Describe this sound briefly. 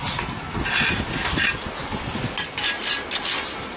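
Bricklaying: bricks knocking and clinking as they are handled from a pile, and a steel trowel scraping and tapping on brick and mortar.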